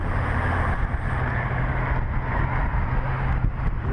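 Steady rush of wind and road noise on the microphone of a camera riding along with road bicycles, with a low rumble underneath.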